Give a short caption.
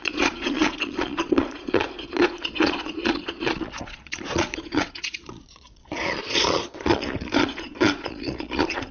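Close-miked chewing of food, with a steady stream of quick, wet, irregular mouth clicks and a few short pauses between mouthfuls.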